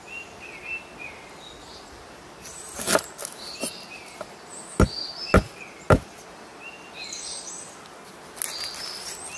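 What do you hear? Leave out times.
A curved steel cleaver striking a wooden cutting board as onion and garlic are cut.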